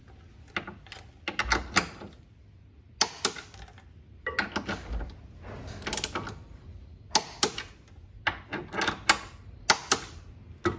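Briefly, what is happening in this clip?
Socket wrench ratcheting on the rear trailing arm carrier-to-chassis bolts as they are brought to final torque: irregular sharp clicks, some in quick runs.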